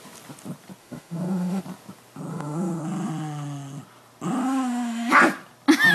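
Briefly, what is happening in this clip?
Chihuahua growling in play.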